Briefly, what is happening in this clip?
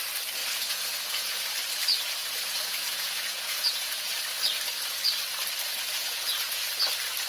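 Small garden-pond waterfall splashing over stacked rocks into the pond, a steady trickling flow with brief high plinks now and then.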